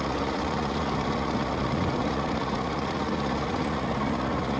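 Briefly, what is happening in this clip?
Propeller aircraft engines running steadily in flight.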